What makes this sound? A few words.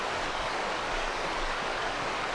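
river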